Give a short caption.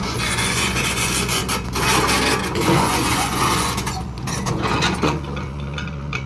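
Hydraulic rock breaker on an L&T-Komatsu excavator hammering rock in rapid, rasping blows over the excavator's steady diesel engine.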